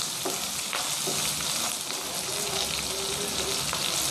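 Turkey berries, shallots, garlic and green chillies frying in sesame oil in a non-stick pan: a steady sizzle with scattered sharp pops of spattering oil, as a wooden spatula stirs them.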